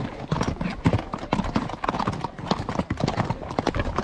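A horse's hooves clopping on a rocky trail in an uneven, irregular rhythm as it picks its way downhill step by step.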